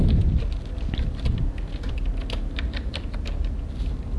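Typing on a computer keyboard: a string of irregular key clicks, several a second, as a line of Java code is entered. A soft low thump comes right at the start.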